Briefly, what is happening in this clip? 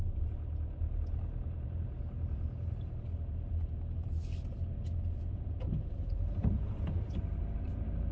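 Car on the move: steady low road and engine rumble, with scattered light clicks and knocks.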